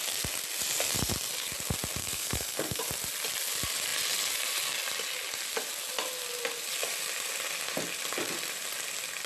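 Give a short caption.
Raw chicken pieces sizzling as they fry on sliced onions in a stainless steel pot.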